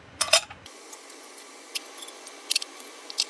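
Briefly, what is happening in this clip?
Metal tongs clinking against a cast-iron mini Dutch oven and mussel shells as steamed mussels are lifted out: one heavy knock.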